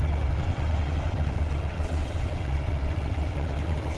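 Eicher cement mixer truck's diesel engine running steadily as the truck rolls slowly past, a low rumble that swells slightly as it nears in the first second.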